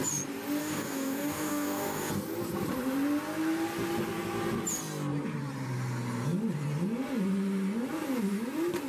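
A car's engine revving hard during a burnout, its pitch climbing and falling. From about six and a half seconds in it is blipped up and down rhythmically, about once a second, over the hiss of spinning, smoking rear tyres.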